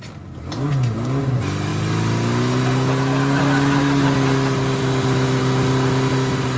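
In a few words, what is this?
motorcycle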